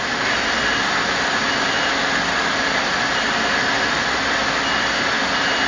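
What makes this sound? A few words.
A/C charging machine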